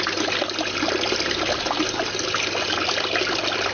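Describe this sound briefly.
Water spilling over the edge of a stone fountain basin and falling into a fish pond: a steady splashing trickle.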